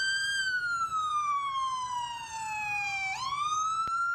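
Police car siren wailing: one long, slow fall in pitch, then a quick rise back up about three seconds in, over the low rumble of passing traffic.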